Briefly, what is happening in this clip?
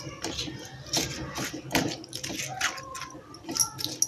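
Steel spoon stirring thick yogurt-marinated vegetables in a ceramic bowl: irregular clinks and scrapes of the spoon against the bowl.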